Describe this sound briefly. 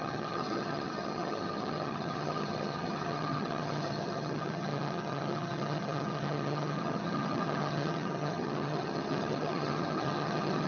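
B1 class 4-6-0 steam locomotive approaching with its train.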